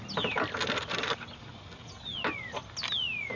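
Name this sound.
bird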